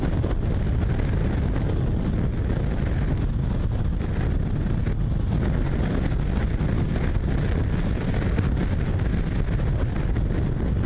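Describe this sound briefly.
Wind buffeting the microphone of a camera mounted on the outside of a moving car, a steady rumbling rush with the car's road and engine noise underneath.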